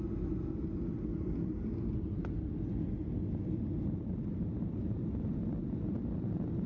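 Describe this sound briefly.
Cabin noise inside a Boeing 737-800 taxiing on the ground: a steady low rumble from its CFM56 engines and the airframe rolling on the taxiway.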